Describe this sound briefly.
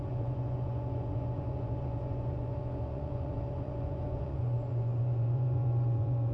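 Solaris Urbino 18 IV articulated city bus heard on board while running.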